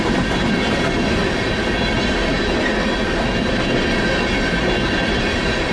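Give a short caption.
Freight train's hopper cars rolling past close by: a loud, steady rumble of steel wheels on rail with clicking over rail joints and thin high ringing tones from the wheels.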